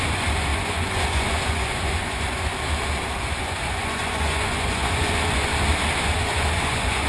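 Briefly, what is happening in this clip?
Snowmobile running at a steady trail cruising speed: its engine drone is mixed with a loud, flickering wind rush on the microphone.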